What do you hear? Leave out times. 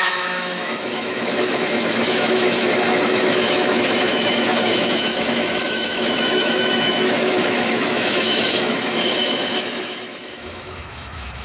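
A few sharp knocks.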